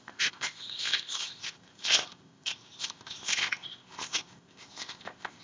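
Paper rustling and crinkling as sheets are handled and pressed into a fold, with a glue stick rubbed across the paper in short, irregular scratchy strokes.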